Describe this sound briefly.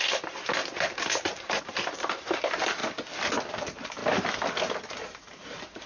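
Plastic courier satchel crinkling and rustling as it is cut open and handled.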